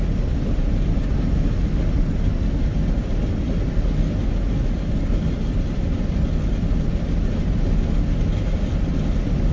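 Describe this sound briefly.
Car driving at steady speed: a continuous low rumble of road and engine noise.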